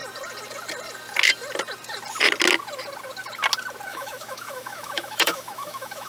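Handling of carving tools on a wooden workbench: a few sharp knocks and clicks as tools are put down and picked up, then a quick double tap about five seconds in as a hammer meets a chisel on the wood.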